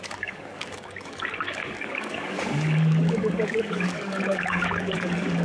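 Sea water lapping and splashing against a wooden fishing boat, with small drips and trickles. A low steady hum runs underneath and grows louder about three seconds in.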